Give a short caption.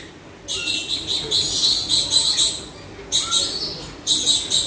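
Parrots calling in an aviary.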